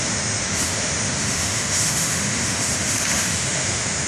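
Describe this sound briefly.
Water trickling steadily along a narrow irrigation channel. A hoe scrapes and knocks against the soil and stones of the channel bed, a few short sharp strikes.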